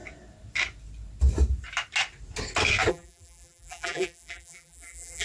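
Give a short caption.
Weaving on an 8-shaft loom: wooden boat shuttles passed through the shed and the beater pulled against the cloth.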